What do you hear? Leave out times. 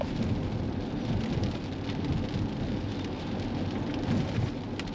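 Rain pattering on a Tesla Model X's windshield and roof, heard from inside the cabin, over the steady hiss and rumble of its tyres on a wet road.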